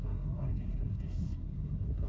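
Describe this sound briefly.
Low rumble of a car driving, heard from inside the cabin.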